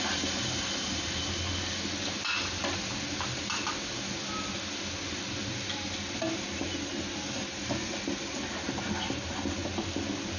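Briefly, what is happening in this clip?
Spice paste sizzling as it fries down in oil in a frying pan, the hiss easing a little over time.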